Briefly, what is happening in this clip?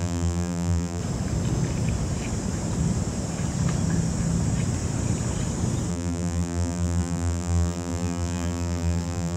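Steady, high-pitched drone of insects, unbroken throughout, with a faint low rumble beneath and a few faint ticks.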